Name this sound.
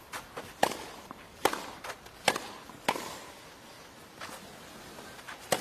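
cat toy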